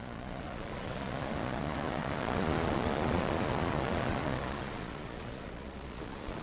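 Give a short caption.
Small waves breaking and washing up a sandy beach.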